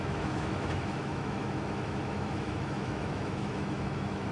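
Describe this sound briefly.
Isuzu Erga Mio bus's inline-six diesel engine running under way, heard from inside the cabin together with steady road and tyre noise.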